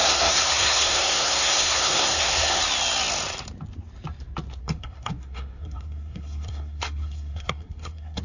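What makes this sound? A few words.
power tool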